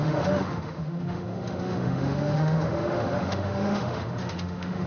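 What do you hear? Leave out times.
Cabin sound of a 1999 Nissan Silvia S15 Spec R's turbocharged SR20DET four-cylinder driven hard on track.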